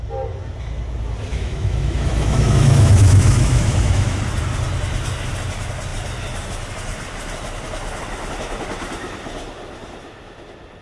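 Amtrak GE Genesis diesel locomotive passing at speed, its engine loudest about two and a half seconds in, followed by the stainless-steel Amfleet coaches rolling by with wheel clicks over the rail joints, fading toward the end as the train recedes.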